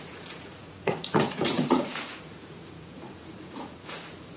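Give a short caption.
A small bell on a toy hung from the ceiling jingles again and again as a Shetland Sheepdog puppy grabs, tugs and shakes it. Its paws patter and scrabble on a wooden floor, with scattered knocks.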